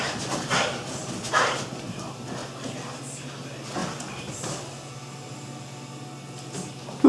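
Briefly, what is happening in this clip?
Dogs barking in play, rapid barks in two long runs.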